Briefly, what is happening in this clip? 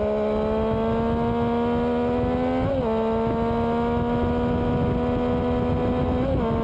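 Sport motorcycle engine running hard on a racetrack, heard from an onboard camera with heavy wind noise.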